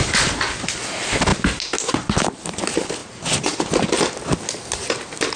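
Plastic VHS clamshell cases being handled and pulled from a stack: irregular clicks, knocks and rustling.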